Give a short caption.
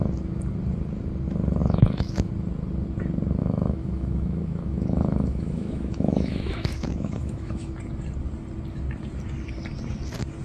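Maine Coon cat purring steadily while grooming a kitten up close.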